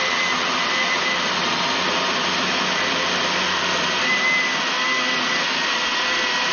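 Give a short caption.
Milwaukee M18 cordless electric chainsaw cutting through a knotty hemlock log.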